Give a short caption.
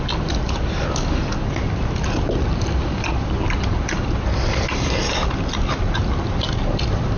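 Close-miked chewing and biting of people eating chicken adobo and rice by hand, with many small sharp wet clicks from mouths and fingers.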